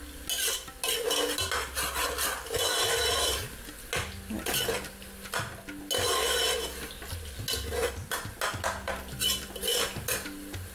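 A spoon stirring and scraping frying onions around a stainless steel pot, with frequent clinks and knocks against the pot's sides and base over a sizzle from the hot oil.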